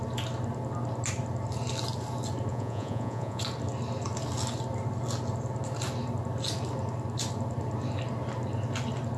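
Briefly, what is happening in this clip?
Fried chicken wings being eaten close to the microphone: scattered wet mouth clicks, lip smacks and chewing, with fingers being licked, over a steady low hum.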